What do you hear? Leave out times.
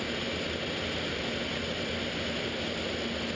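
BAC Jet Provost's Viper turbojet and the rush of air over the canopy, heard from inside the cockpit as a loud, steady noise with a steady low hum underneath.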